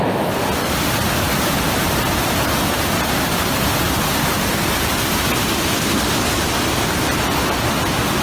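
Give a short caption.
River water rushing over rapids, a steady, even noise.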